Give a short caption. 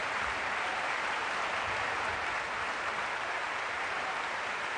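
Concert-hall audience applauding.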